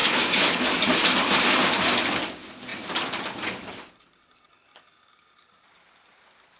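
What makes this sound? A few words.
rain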